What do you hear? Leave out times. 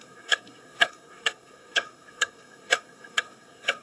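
Welch, Spring & Co. Patti VP brass clock movement ticking steadily.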